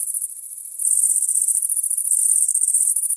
Soundscapes > Nature
orthoptères CloseUp
(Loud) close up of a bunch of orthoptera - crickets, cicadas, grillons... - singing in a hedge, 8PM, june 2025, Bourgogne. A few birds in the background.